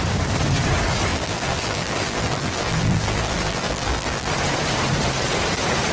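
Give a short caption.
Heavy rain pouring steadily in a downpour, with low rumbles of thunder coming and going several times.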